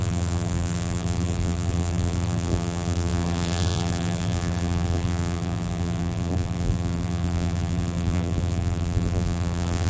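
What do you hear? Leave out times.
Steady engine drone of a moving road vehicle, with wind and road noise, holding an even pace throughout.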